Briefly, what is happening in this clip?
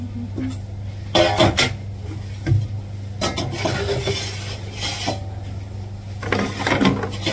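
Stainless steel bowls and pots knocking and clattering against each other and the counter as they are handled, in several separate clanks, over a steady low hum.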